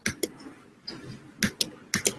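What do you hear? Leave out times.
Typing on a computer keyboard: scattered single key clicks.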